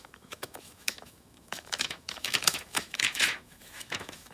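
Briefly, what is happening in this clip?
Clear plastic protective film on a new smartphone crinkling and clicking as the phone is handled.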